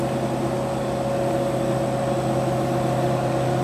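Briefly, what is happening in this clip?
EMD SD70ACe diesel-electric locomotive.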